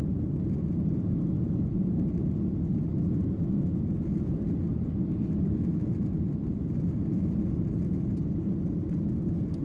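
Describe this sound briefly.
Boeing 737-800 cabin noise: a loud, steady, low rush from the CFM56-7B engines and airflow, unchanging throughout.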